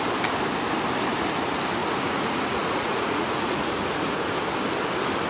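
River in strong current, rushing steadily past the bank.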